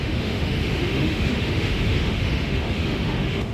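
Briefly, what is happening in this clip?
Heavy storm: torrential rain pouring and strong wind gusting, with the wind buffeting the microphone.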